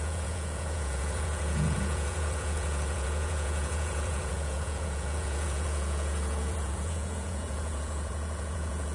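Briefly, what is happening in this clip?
Hitachi EX100WD wheeled excavator's diesel engine running steadily as it digs soil with its bucket, with a deep low hum.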